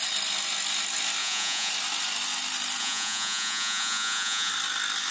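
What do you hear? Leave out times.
Automatic back-knife wood lathe cutting a Windsor chair spindle.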